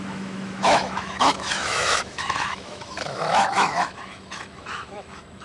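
Rottweiler guard dog barking and growling in several loud outbursts, the biggest between about one and four seconds in, then quieter.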